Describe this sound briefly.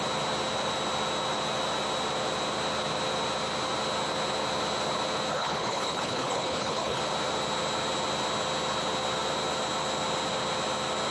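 Beko front-loading washing machine in its spin cycle: a steady whirring rush with a constant whine, unchanging throughout.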